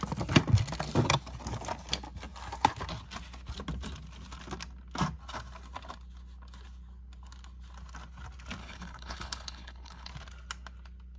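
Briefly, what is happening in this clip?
Clear plastic blister tray of an action-figure accessory pack being handled and flexed.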